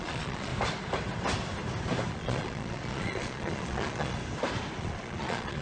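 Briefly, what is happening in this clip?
Railway wagons of a works train rolling past at low speed. Their wheels click over the rail joints at uneven intervals over a steady rumble and a low hum.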